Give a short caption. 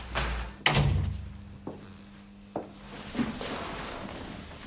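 Scattered door thuds and clicks.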